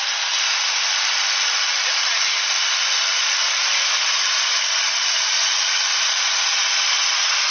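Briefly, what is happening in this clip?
John Deere farm stock tractor's diesel engine running flat out under load as it drags a weight-transfer pulling sled, a loud steady drone and hiss.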